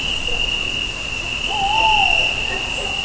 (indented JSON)
{
  "title": "Via Campagna Sud, Sassetta LI, Italia - Midnight @ Pian delle more",
  "date": "2018-09-21 23:45:00",
  "description": "B&B after dinner, crickets, birds, dogs.\nRecorded with a TASCAM DR-05 (with some noise because handheld - sorry)",
  "latitude": "43.13",
  "longitude": "10.65",
  "altitude": "179",
  "timezone": "Europe/Rome"
}